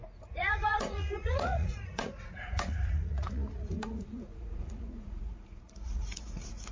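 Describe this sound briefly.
Goat legs being chopped with a heavy curved blade on a wooden block.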